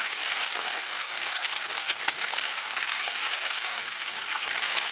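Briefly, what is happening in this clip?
Shallow muddy water rushing and splashing steadily, broken by many small quick splashes as crowded fish, snakeheads among them, thrash in it.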